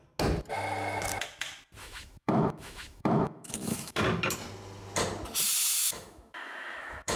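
Espresso machine being worked in quick succession: a metal portafilter clanks into the group head, with sharp clicks and knocks, stretches of steady motor hum, and a short burst of hissing about six seconds in.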